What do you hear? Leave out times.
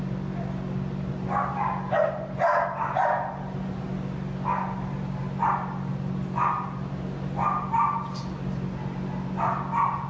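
Dogs barking in a shelter kennel.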